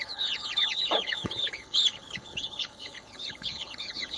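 A brood of chicks peeping nonstop, many short high chirps that each slide downward in pitch, with a hen giving a brief low cluck about a second in.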